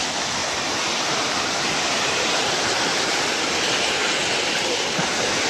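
Steady rush of running water from rain-swollen monsoon streams, with rain falling.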